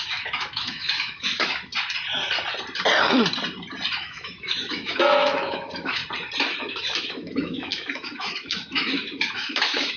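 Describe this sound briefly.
Hail falling, hailstones striking the ground and nearby surfaces in irregular clicks and taps.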